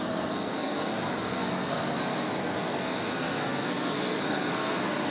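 Steady rushing of a bus's air-conditioning blowers heard inside the passenger cabin of a double-decker bus.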